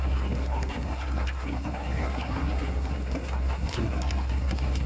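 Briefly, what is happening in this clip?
Small aluminum boat under way on open water: a steady low rumble under the hiss of water and wind.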